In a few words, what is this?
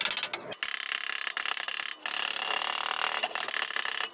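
hammer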